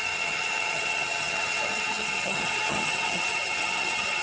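Steam locomotive at a standstill, hissing steadily: a constant high whistling tone over an even hiss of escaping steam.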